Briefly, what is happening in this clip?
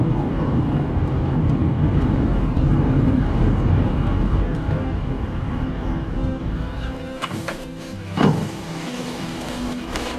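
Steady engine and road rumble heard from inside a moving vehicle's cab.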